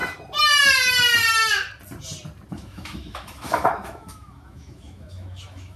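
A young child's high-pitched wordless squeal, held for over a second with its pitch sliding slightly down, followed a few seconds later by a brief shorter vocal sound.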